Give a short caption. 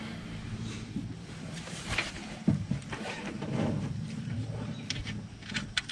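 Hand-tool work on top of a 5.9 Cummins diesel engine.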